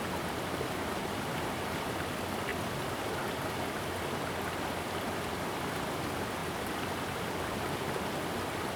初英親水生態公園, 南華村 - Streams
Streams of sound, Hot weather
Zoom H2n MS+XY